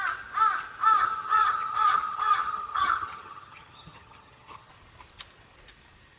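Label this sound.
bird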